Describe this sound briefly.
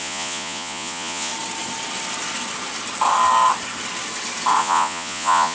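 American Flyer Silver Rocket toy Alco diesel train running on its track, its motors and wheels giving a steady whir that slowly grows louder as it comes nearer.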